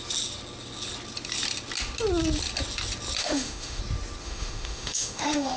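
A young child's voice making a few short sounds that fall in pitch, with sharp clicks of plastic toy rings rattling on a baby's play gym.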